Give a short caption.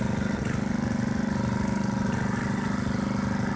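Riding lawn mower engine running steadily as the mower is driven through shallow creek water.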